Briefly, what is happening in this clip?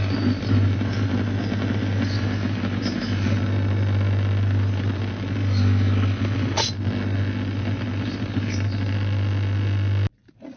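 Bench grinder running with a polishing wheel, a knife blade pressed against it.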